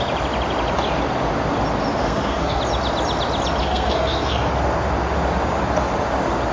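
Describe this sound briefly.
Lakeside outdoor ambience: a steady rushing noise with birds trilling faintly in the background.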